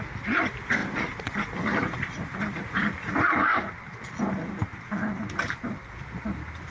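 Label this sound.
puppy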